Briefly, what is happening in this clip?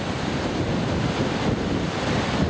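Storm surf breaking on rocks and against a harbour breakwater, a loud continuous wash of breaking waves, with strong wind buffeting the microphone.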